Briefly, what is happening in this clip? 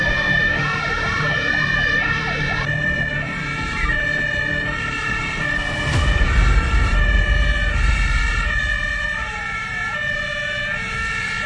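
Fire engine's two-tone siren heard from inside the cab, alternating between two pitches in a steady hi-lo cycle, with gliding rising-and-falling siren tones over it and the truck's engine rumbling underneath while it drives on an emergency run.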